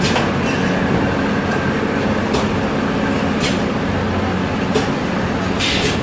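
Oil/fuel filter element assembly line machinery running with a steady low hum, punctuated by short sharp clicks and hisses at irregular intervals and a longer hiss about five and a half seconds in.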